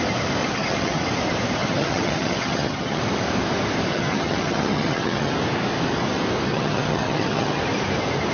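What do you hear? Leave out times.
Stream water rushing and splashing over rocks near a waterfall, an even, unbroken rush of water.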